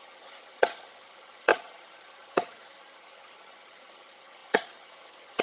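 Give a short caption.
Wood being chopped with an axe.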